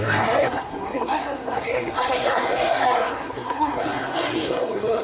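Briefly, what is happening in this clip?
Women footballers' voices shouting and calling to one another during open play, several at once in overlapping chatter.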